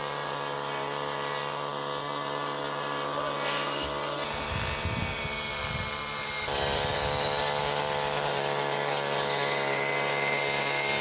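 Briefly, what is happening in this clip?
Radio-controlled model helicopter with a small fuel engine running in flight: a steady engine and rotor whine whose pitch drifts up and down with the throttle.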